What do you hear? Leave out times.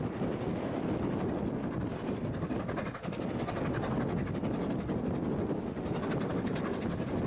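Two QJ-class steam locomotives double-heading a freight train, working hard on the climb.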